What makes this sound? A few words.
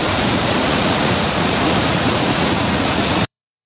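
waterfall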